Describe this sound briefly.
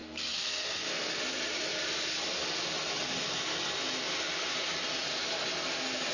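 FastCut CNC plasma table's torch cutting 12-gauge sheet steel at 45 amps.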